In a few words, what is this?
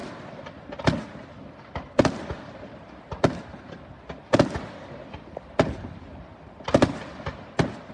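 fireworks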